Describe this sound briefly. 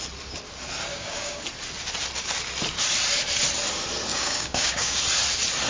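Tissue rubbing over paper glued to cardboard, wiping away excess glue, with small ticks from hands on the paper.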